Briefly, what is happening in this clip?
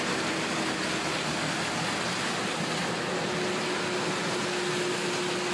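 Steady rush of fast-flowing floodwater.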